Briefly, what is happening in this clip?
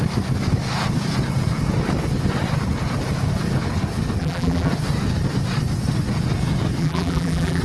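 Honda H'ness CB350's single-cylinder engine running steadily at cruising speed, under heavy wind rushing over the camera microphone.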